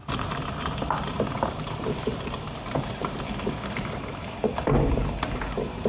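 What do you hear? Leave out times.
Hot water running from a water purifier's tap into a vinyl bag.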